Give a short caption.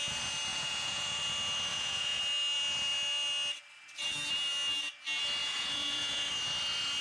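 Copy-router spindle motor spinning up to a steady high whine.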